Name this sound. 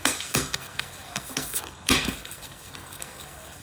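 bread stamp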